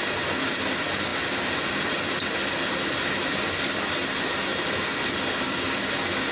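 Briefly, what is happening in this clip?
Hot oil in a frying pan sizzling with a steady hiss as potato pinwheel samosas are slipped in one at a time.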